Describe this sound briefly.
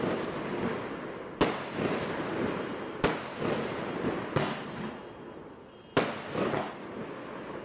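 A 25-shot, 1-inch consumer firework cake firing shot after shot.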